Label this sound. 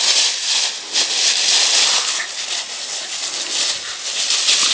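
dry leaves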